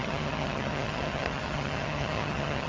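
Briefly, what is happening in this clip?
Steady running of idling heavy emergency-vehicle diesel engines.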